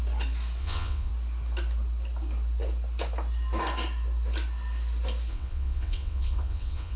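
Light, irregular clicks and taps of small plastic toy pieces being handled and set in place in a plastic Barbie toy airplane, with one sharper knock nearly three and a half seconds in, over a steady low hum.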